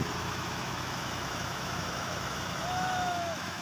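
Diesel tractor engines running steadily while an Al-Ghazi tractor pulls a chained tractor out of deep mud. A short high call rises and falls about three seconds in.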